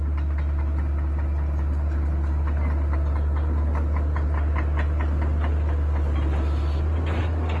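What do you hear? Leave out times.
Kobelco hydraulic excavator's diesel engine running under load, with a whine that rises and falls as the boom and bucket work.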